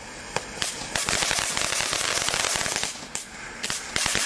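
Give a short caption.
Happy Boom Peacock Fountain ground firework burning, spraying sparks with dense, continuous crackling.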